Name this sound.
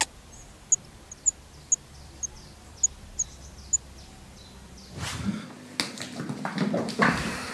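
nestling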